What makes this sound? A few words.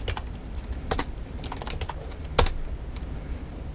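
keyboard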